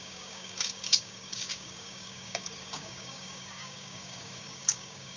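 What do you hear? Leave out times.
Onion quarters dropped into a stainless steel pot of water, making a series of short splashes and clinks.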